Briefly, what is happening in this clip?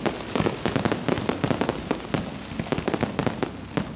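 Aerial fireworks display: a dense, irregular string of bangs and crackling shell bursts.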